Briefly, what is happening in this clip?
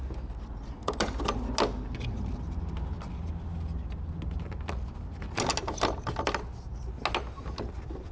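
Hand work on a car headlight: scattered metallic clinks from a T-handle socket wrench, with knocks and clicks of the plastic headlight unit and its connectors being worked loose.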